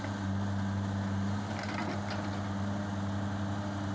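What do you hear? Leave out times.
Tata Hitachi crawler excavator's diesel engine running steadily with a constant low hum while the machine digs and swings loads of wet mud. A few sharp knocks stand out above it.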